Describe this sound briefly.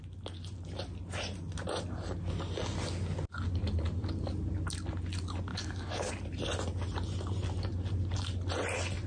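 Close-miked chewing and wet mouth sounds of a person eating rice and curry by hand, a dense run of smacks and clicks with a few louder sharp snaps. A steady low hum runs underneath.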